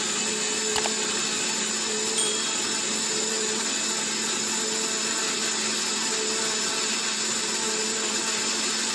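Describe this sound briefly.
Boss mixer grinder's motor running steadily at high speed, grinding soaked sesame seeds into tahini paste.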